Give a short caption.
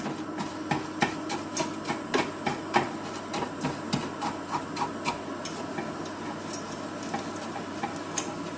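Wooden spoon stirring melting sugar in a stainless steel saucepan for caramel, knocking and scraping against the pan.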